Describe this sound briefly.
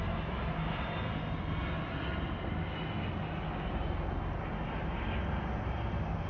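Military aircraft flying past.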